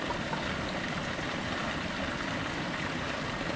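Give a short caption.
A jet of water pours from a spout and splashes onto rocks and a stony path, making a steady gushing rush.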